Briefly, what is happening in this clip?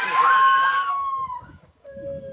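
Gibbon calling loudly.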